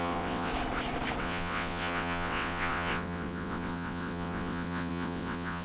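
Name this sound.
dogs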